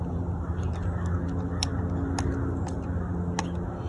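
A few sharp, light clicks of a screwdriver working as an aftermarket foam air filter is tightened onto a Stihl chainsaw's carburettor, over a steady low hum.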